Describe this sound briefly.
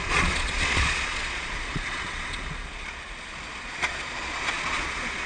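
Whitewater rapids rushing and splashing around an inflatable raft, a steady hiss of churning water over a low rumble, with a few sharp knocks along the way.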